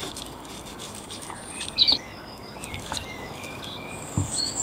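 Birds chirping faintly, with short high calls, the loudest about two seconds in. A few soft knocks come from a knife carving a leg of lamb on a wooden board.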